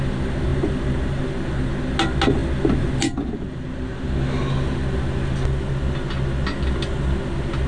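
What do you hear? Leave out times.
Steady low mechanical hum, with a few sharp light clicks and taps as the plastic toy van body and its parts are handled.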